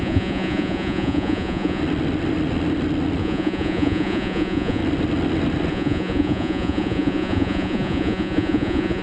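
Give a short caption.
A Cessna 152's four-cylinder piston engine and propeller running at a steady cruise power in flight, a constant drone mixed with the rush of airflow over a camera mounted outside under the wing.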